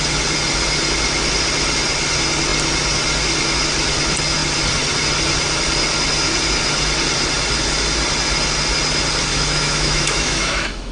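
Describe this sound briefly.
Drilling machine running, with a left-hand drill bit cutting into a broken bolt to back it out of its threaded hole: a steady machine hum with a faint whine.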